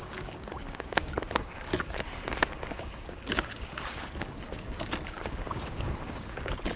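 Monofilament fishing net being hauled hand over hand into a small boat: wet net rustling, with many sharp clicks and taps as it comes aboard, over a steady low rumble of wind on the microphone.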